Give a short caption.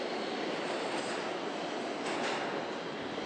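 R160B subway train with Siemens SITRAC propulsion pulling out of the station, its motors making a whine that rises in pitch as it accelerates, over loud wheel and rail noise.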